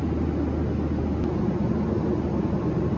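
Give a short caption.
Airliner cabin noise: a steady low drone of the engines with a constant low hum underneath.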